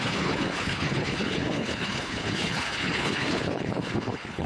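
Jet engines of an Embraer E190 rolling on the runway, a steady rush of engine noise with a faint high fan whine. From nearly four seconds in, wind buffets the microphone in uneven gusts.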